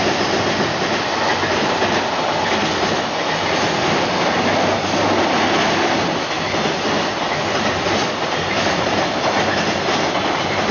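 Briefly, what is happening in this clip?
JR Freight EF210 electric locomotive and its long train of container wagons passing at speed over a steel girder bridge. A loud, steady rumble of wheels on rail mixes with a rapid clickety-clack of the wheels striking the rail joints.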